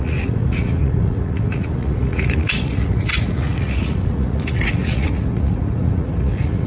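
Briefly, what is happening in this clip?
Hands handling the cardboard and paper packaging of an Apple Watch Ultra: scraping and rustling as the insert lid comes out and the charger's paper-board pack is turned over, with light taps throughout.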